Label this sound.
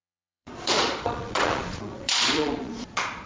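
hand clap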